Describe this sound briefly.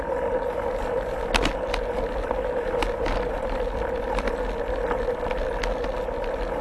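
Mountain bike ridden along a dirt singletrack trail, heard from a handlebar mount: tyres rolling and the bike rattling, with a steady hum. Sharp knocks over bumps.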